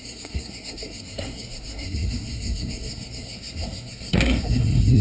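Steady high-pitched insect chorus over a low rumble of wind on the microphone. A short rustling burst comes about four seconds in, after which the rumble is louder.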